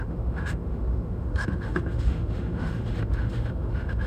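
Soft rustling and scratching of cotton waffle-weave towels being handled, in short scrapes scattered throughout, over a low steady hum.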